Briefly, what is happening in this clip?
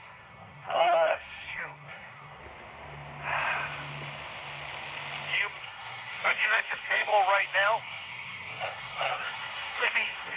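A distant, thin voice coming through a handheld 2-meter transceiver's speaker in bursts of talk, over a steady radio hiss.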